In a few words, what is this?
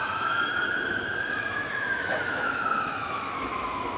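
siren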